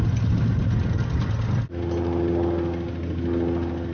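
Scale-model Case steam traction engine running, with rapid, even exhaust beats. About two seconds in the sound cuts abruptly to a steady droning hum with a light hiss.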